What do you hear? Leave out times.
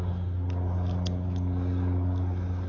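A steady low mechanical hum, like a running engine, with a few light metallic clicks as a nut driver loosens the nuts on a steel wire-rope clamp.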